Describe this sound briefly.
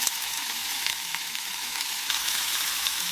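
Chicken tenderloin pieces sizzling in olive oil in a nonstick frying pan, stirred with a wooden spatula.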